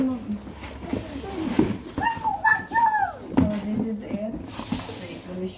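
Mostly voices of a woman and children, with a couple of sharp knocks from a large cardboard box being moved about.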